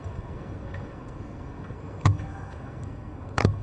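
Ice hockey play in an arena: two sharp cracks of stick and puck against the ice and boards, one about two seconds in and a louder one near the end, over steady rink noise.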